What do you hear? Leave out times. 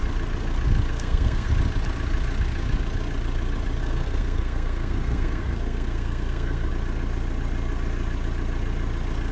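Caterpillar backhoe loader's diesel engine idling.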